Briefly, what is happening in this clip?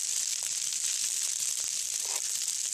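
Prescribed fire burning through dry grass and brush, crackling: a steady hiss full of quick pops and snaps.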